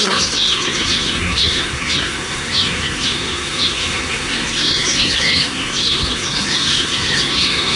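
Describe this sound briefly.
Birds chirping and singing in the background of a quiet rural spot.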